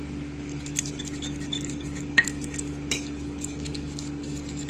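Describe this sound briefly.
Stone pestle crushing and grinding boiled red chilies in a stone mortar.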